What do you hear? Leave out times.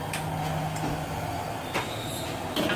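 Steady background din with a low hum early on and a few sharp clicks or clinks.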